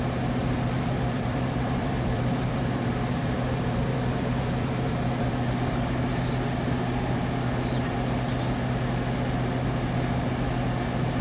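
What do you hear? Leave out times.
Spirit box radio sweep giving continuous static: a steady hiss over a low, even hum.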